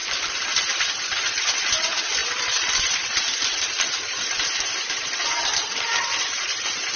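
Rava (semolina) dosa frying in oil in a nonstick pan, a steady sizzle with frequent small crackles; the dosa is not yet fully cooked.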